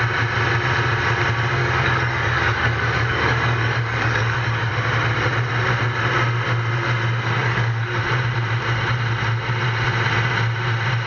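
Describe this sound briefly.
Open-wheel race car's engine heard close up from a camera mounted on the car, running at low revs as the car rolls slowly to a stop.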